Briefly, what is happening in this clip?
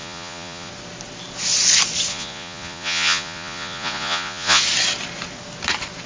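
Cardboard CD digipak and paper booklet being handled: scattered small clicks, scrapes and short rustles as the case is opened and the booklet is taken out.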